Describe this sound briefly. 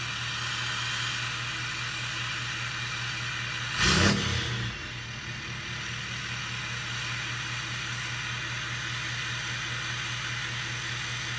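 2015 Ford F-250's 6.7 Powerstroke V8 turbodiesel idling through its exhaust with a steady turbo hiss, the engine note pulsing evenly.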